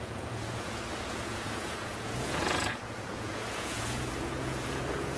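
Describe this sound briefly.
Wind buffeting the microphone and choppy waves rushing past a motor boat, over the steady low hum of its engine.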